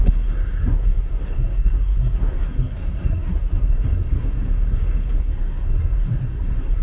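Steady low rumble inside a sailing yacht under way at sea, with a short knock near the start.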